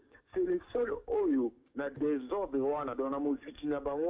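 Speech only: a person talking steadily, sounding narrow and thin as if over a telephone line.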